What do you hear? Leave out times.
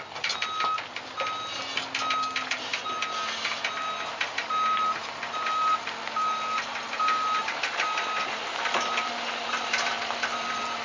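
A MAN logging truck's reversing alarm beeps steadily while the diesel engine runs and revs as the truck manoeuvres with its trailer. Occasional sharp knocks and clanks come through.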